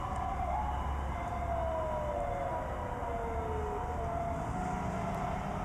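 Fire truck sirens sounding, with one siren tone sliding slowly down in pitch for a couple of seconds in the middle, over a steady low rumble of engines and traffic.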